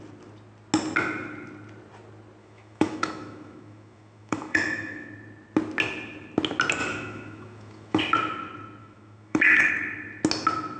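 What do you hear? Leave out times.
Sparse struck percussion notes, each a short ping that rings briefly and dies away, at changing pitches.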